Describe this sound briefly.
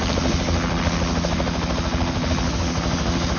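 Bell 206-type turbine helicopter running at flight speed on the ground: a steady whine and the chop of its two-bladed rotor.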